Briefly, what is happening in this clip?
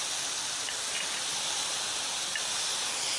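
Beef chuck steaks sizzling on a hot flat-top griddle, a steady hiss.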